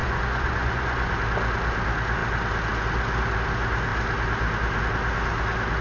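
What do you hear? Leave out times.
Engine of heavy construction equipment idling steadily, with an even, unchanging hum.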